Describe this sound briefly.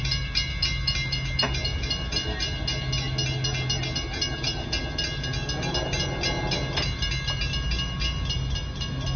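Grade-crossing warning bell ringing in rapid, even strikes as the crossing signals are activated for an approaching train, over a low engine rumble.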